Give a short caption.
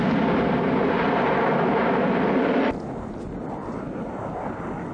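Sukhoi Su-30 fighter's twin jet engines running loud in flight.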